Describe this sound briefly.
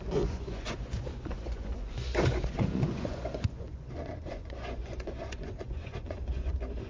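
Hand-work noises at a car's dashboard: scattered irregular clicks, knocks and scrapes as a dashboard mounting screw is worked loose, over a low steady rumble.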